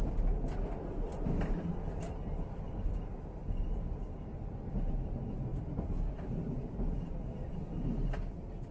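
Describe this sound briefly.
Tyne and Wear Metro train running between stations, heard from inside the passenger car: a steady low rumble with scattered short clicks and rattles.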